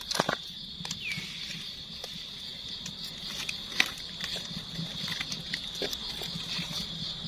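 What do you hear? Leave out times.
Light rustling of dry leaf litter and sharp clicks and scrapes of a knife cutting and trimming mushroom stems, over a steady high insect drone; three short falling calls also sound.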